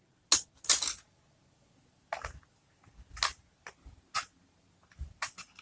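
A string of short clicks and rustles from handling food at the table: flatbread torn by hand and a plastic fork against aluminium foil trays. The loudest is a sharp click just under half a second in, followed by a longer rustle.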